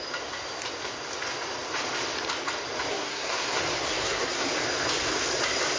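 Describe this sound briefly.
New York City Subway R62A train pulling into an elevated station, its steel wheels clattering over the rail joints.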